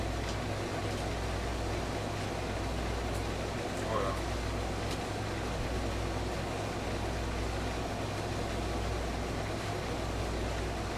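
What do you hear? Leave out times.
A steady low hum under constant background hiss.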